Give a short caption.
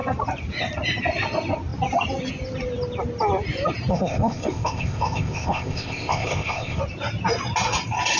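Chickens clucking in short, scattered calls.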